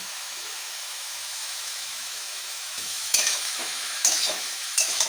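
Chopped vegetables with freshly added salted eggplant sizzling in oil in a steel kadai: a steady hiss. From about three seconds in, a spatula scrapes and knocks against the pan as the vegetables are stirred.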